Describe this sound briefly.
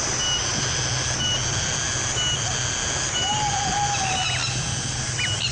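Outdoor nature ambience: a steady high insect drone with rapid ticking chirps, and a few short bird calls spread through.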